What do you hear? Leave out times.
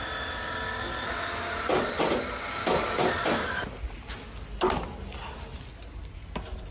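Sharp metallic clicks and knocks of hand tools and loose parts on an old, rusted table fan as it is taken apart.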